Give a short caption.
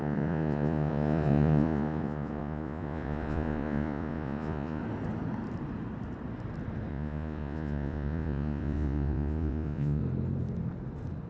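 Husqvarna Svartpilen 401's single-cylinder engine running under way, with steady wind and road noise.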